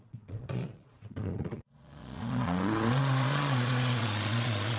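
A few short clicks and knocks. Then, about two seconds in, a Buick Grand National's turbocharged V6 revs up and holds steady at high revs in a burnout, over the hiss of the spinning rear tyre.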